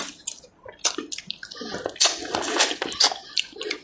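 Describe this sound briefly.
Close-miked eating sounds of mutton curry eaten by hand: wet chewing and many quick lip smacks.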